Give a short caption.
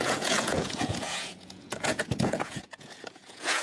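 Cardboard shipping case being opened by hand: packing tape torn and cardboard flaps and inner boxes scraping, rustling and knocking as they are pulled out and set down, in irregular bursts.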